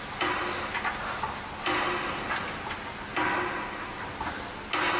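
A sharp knock repeating evenly about once every second and a half, each with a short ringing tail, with fainter clicks in between.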